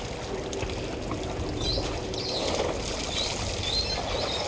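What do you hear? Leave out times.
Water pouring and splashing at a waterhole as elephants drink, over a steady outdoor hiss and a faint steady hum.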